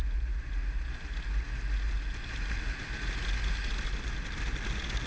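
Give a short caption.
Car on the move, heard mostly as heavy low wind rumble on the microphone and tyre and road noise.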